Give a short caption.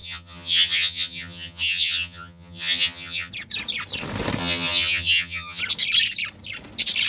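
Budgerigars chirping and chattering without a break, a dense stream of quick, bright calls.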